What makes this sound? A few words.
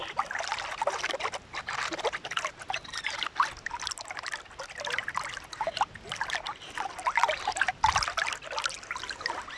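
river water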